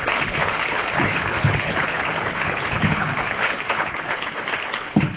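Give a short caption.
Banquet audience applauding.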